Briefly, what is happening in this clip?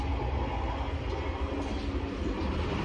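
Running noise inside a moving Sonic limited express electric train.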